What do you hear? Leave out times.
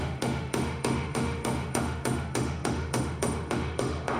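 Hammer driving nails through a sub fascia board into the rafter tails.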